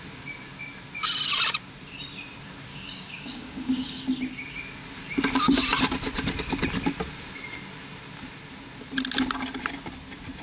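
Owlets scrabbling and shuffling inside a wooden nest box, their claws scratching on the wood and the shavings. The sound comes in three bursts: a short one about a second in, a longer, louder one in the middle, and another near the end.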